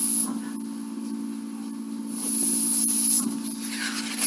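Soft rustling of a hardcover picture book's paper pages being handled and turned, with a brief louder rustle near the end, over a steady low hum.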